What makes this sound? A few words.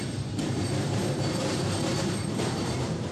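rumble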